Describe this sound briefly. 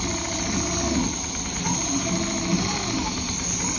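Large-format CNC sewing machine stitching a zigzag seam through heavy material, its needle running steadily. A constant high whine sits over lower drive-motor tones that rise and fall in pitch again and again as the sewing head moves back and forth across the frame.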